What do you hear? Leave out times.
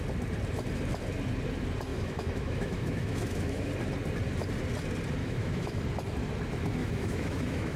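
A T679.1 'Sergej' diesel locomotive passes close by hauling coaches.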